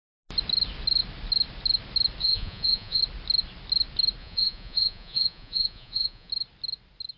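Cricket chirping steadily, about three chirps a second, over a low rumbling hiss; it starts about half a second in and fades away near the end.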